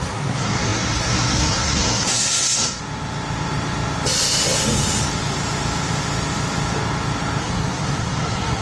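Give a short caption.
Tormach 1100MX CNC mill's automatic tool changer being tested: several short hissing bursts of compressed air as the pneumatic tool changer cycles, over a steady machine running noise.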